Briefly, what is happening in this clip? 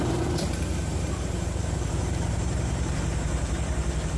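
Wash motor of an LG top-load automatic washing machine running steadily with a low hum in spin mode, turning the tub now that its defective capacitor has been replaced. A few sharp clicks stand out.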